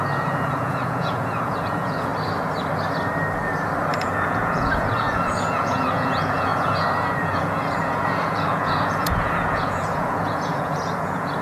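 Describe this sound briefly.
Steady low outdoor background hum with faint bird calls scattered through it, crows cawing among them.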